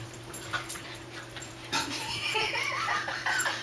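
Two small dogs play-fighting, with high, wavering dog vocalizations starting about halfway through, over faint scuffling clicks.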